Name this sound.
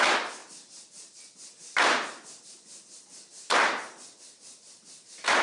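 clapping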